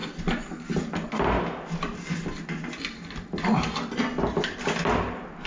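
Scattered clicks, knocks and light clatter of hands working the wiring and parts of a ceiling light fixture, with two sharper knocks about a second in and about four and a half seconds in.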